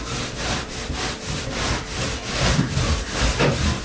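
Wet mop scrubbed back and forth over a wooden floor, with quick repeated rubbing strokes, about three a second.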